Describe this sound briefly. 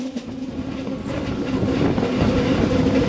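Narrow-gauge electric train running, heard from a carriage window.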